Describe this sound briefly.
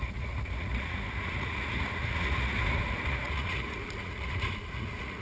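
Wind rushing over a camera microphone in paraglider flight.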